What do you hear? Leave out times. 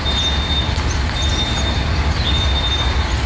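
Outdoor ambience: a steady low rumble.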